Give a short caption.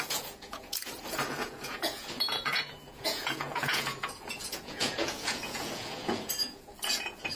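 Metal pipe-fitting elbows clinking and clattering as they are handled, many small metallic knocks, some ringing briefly. A low hum comes and goes underneath.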